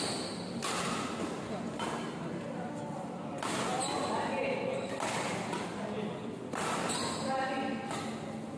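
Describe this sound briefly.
Badminton rackets striking a shuttlecock back and forth in a rally.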